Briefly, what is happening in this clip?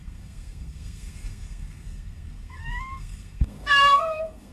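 A cat meowing over and over.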